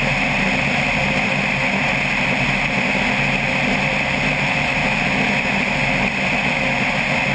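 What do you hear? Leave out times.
Single-engine light aircraft's engine and propeller running steadily in flight, heard from a camera mounted outside the cabin: a loud, unbroken drone.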